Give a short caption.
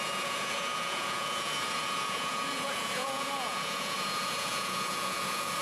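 Twin jet engines of a Boeing 757 (the C-32A flown as Air Force One) running at taxi power.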